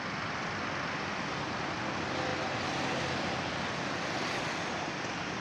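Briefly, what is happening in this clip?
Steady road traffic noise: a continuous wash of vehicles passing on a busy road, swelling now and then as louder ones go by.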